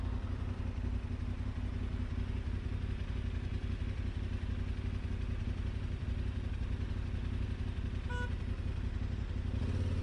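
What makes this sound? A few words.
motorcycle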